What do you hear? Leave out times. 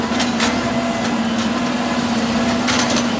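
Diesel engine of a Harsco rail maintenance machine running steadily, with irregular metallic clanks and knocks from the machine's working gear on the track.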